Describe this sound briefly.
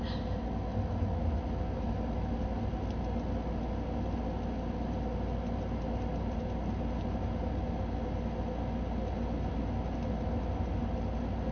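Air conditioner unit running: a steady low hum with a few faint constant tones above it.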